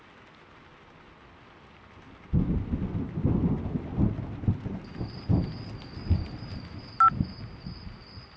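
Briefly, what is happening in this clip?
Steady rain that fades in.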